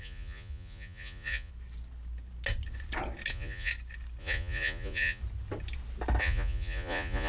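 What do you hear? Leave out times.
Metal lock pick scraping and clicking against the pins inside a Yale pin-tumbler cylinder: scattered small clicks and scrapes, with a few sharper clicks.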